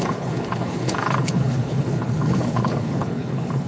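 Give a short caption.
Car cabin noise while driving slowly on a snow-covered road: a steady low rumble of engine and tyres, with a few faint knocks.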